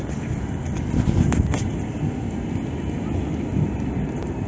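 Low, steady rumble of a low-floor city tram at a street stop, with wind on the microphone. Two brief high squeaks about one and a half seconds in.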